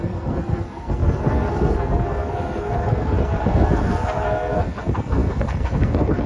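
Steam locomotive 3801's whistle sounding for about three seconds, several tones held together, starting about a second in and cutting off near five seconds. Underneath runs the low rumble and wheel clatter of the moving train, heard from a carriage window with wind on the microphone.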